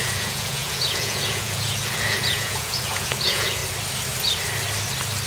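Horse grazing, tearing and chewing grass, with short high bird chirps repeating about once a second and a steady low hum.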